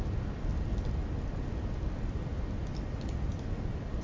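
Steady low background noise of the recording microphone between pauses in speech, with a few faint mouse clicks about three seconds in.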